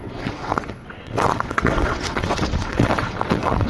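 Footsteps of a person walking, beginning about one and a half seconds in as a run of irregular, sharp steps.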